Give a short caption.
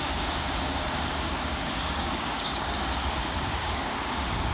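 Steady low rumble of a three-car diesel multiple unit pulling away into the distance.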